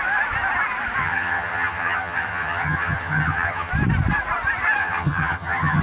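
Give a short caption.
A large flock of geese calling together.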